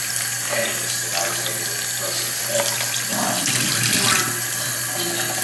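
Kitchen faucet running steadily into a bowl of cooked shrimp being rinsed at the sink, the water splashing louder for about a second around three and a half seconds in as the bowl is tipped under the stream.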